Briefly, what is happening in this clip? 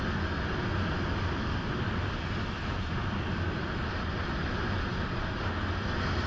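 Wind rushing over an action camera's microphone, mixed with a snowboard sliding and scraping over packed snow during a downhill run.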